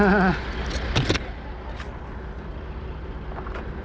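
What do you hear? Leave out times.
Crane truck's engine running steadily, with scattered sharp clicks and knocks close by.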